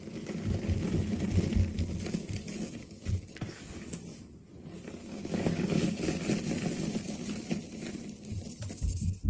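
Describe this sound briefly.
Crunchy homemade reformed gym-chalk blocks, mixed with liquid laundry detergent, crushed and crumbled between bare hands: dense crunching and crackling of breaking chalk and sifting powder. It comes in waves, with a few brief pauses.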